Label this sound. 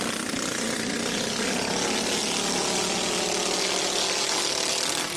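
minibike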